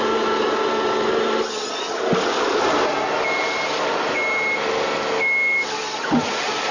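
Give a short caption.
Forestry harvester working: the engine and hydraulics run steadily while the single-grip harvester head feeds and delimbs logs, with several short sharp breaks in the noise as it cuts.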